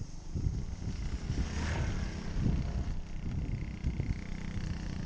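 Wind buffeting the microphone and road rumble from a road bike ridden fast on a wet road. A small motorcycle's engine hums steadily from about three and a half seconds in.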